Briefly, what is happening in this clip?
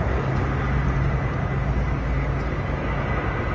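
Jet airliner at takeoff power, a United Boeing 757 departing.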